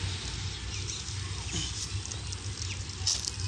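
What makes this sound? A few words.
newspaper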